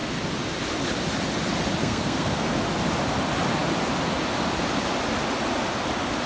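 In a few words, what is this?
ocean waves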